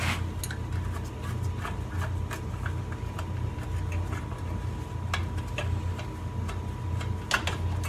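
Light, irregular clicks and taps from hands and tools working at the sheet-metal cover over the carburetor of a 10 HP Tecumseh snowblower engine, with a steady low hum underneath.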